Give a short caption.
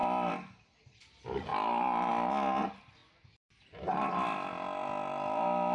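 Buffalo bellowing.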